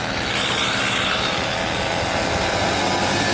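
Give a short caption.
A procession of old two-stroke mopeds and small motorcycles, Jawa, Pionýr and Simson types, riding past one after another, many small engines buzzing at once.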